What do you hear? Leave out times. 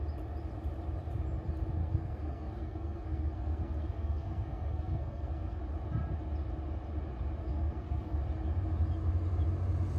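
Diesel express railcar set idling while standing still.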